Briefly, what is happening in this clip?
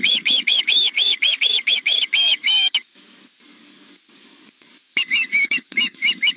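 Young osprey food calling.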